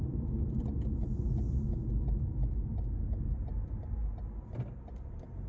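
Steady low road-and-engine rumble inside a moving car's cabin. Through the middle of it comes a faint, regular ticking about three times a second, typical of a turn-signal indicator.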